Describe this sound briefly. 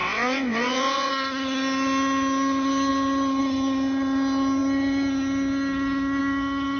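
Two-stroke petrol engine of a 1/5-scale Losi 5ive-T RC truck, RCMK-tuned, running at high steady revs as the truck drifts on snow.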